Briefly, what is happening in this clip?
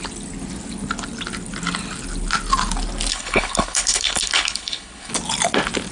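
Biting and crunching a giant hard blue crystal candy.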